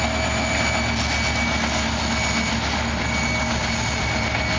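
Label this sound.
diesel locomotive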